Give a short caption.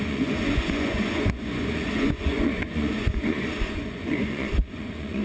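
Motocross dirt bike engine, heard from on the bike while it is ridden round a dirt track.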